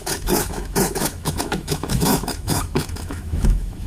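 Small plastic wind-up toy bus being wound by hand: a quick, irregular run of rasping, ratcheting strokes, several a second, which stops shortly before the end.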